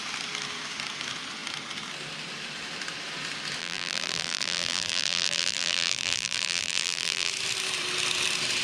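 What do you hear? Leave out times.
N gauge model train (KATO 117 series) running on layout track: a steady, crackly rattle of metal wheels on rail.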